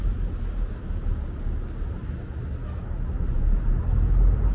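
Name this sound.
engine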